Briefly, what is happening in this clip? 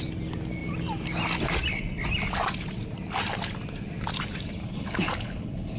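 Steady electrical hum of an eel electrofishing stunner running in the paddy water, with irregular splashes and squelches of muddy water as a bare foot churns the mud.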